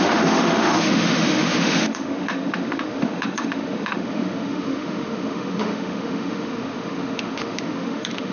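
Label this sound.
frying pan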